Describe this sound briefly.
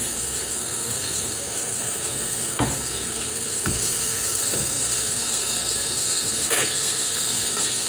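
Burger patty sizzling steadily in a frying pan.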